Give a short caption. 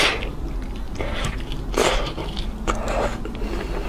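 Close-miked wet eating sounds from raw soy-marinated shrimp: biting through the shells, sucking and chewing. Crunchy clicks mix with several louder wet slurping bursts.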